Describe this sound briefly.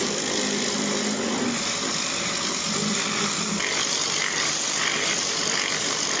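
Pressure washer with a rotary turbo nozzle blasting mud off an excavator's steel crawler tracks: a steady loud hiss of the water jet, with an engine running underneath.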